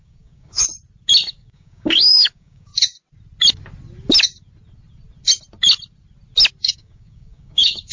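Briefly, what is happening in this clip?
Buff-banded rail calling.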